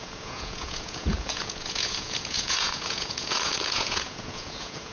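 Wrapper of a Topps Archives baseball card pack being torn open by hand: a stretch of rustling about two and a half seconds long, with two loudest tears near the middle.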